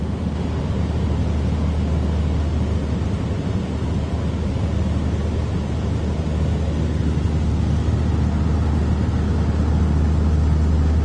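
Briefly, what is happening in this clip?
Steady drone of a small propeller plane's engine, heard from inside the cabin, with a strong low hum and an even rushing noise over it.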